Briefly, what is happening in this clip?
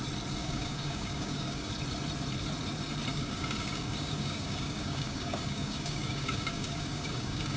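Steady mechanical hum and whir of a kitchen exhaust fan running at an even level, with a few faint ticks and crinkles of packaging being handled.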